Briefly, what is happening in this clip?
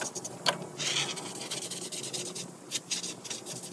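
Ohuhu brush-tip marker rubbing on coloring-book paper in quick back-and-forth strokes, a continuous scratchy rasp broken by a few sharp ticks of the nib against the page.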